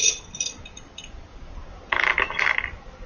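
Metal T-pins clicking and scraping as they are pulled out of and pushed back into a foam blocking mat: a cluster of light clicks and scrapes about two seconds in, then a single sharp click.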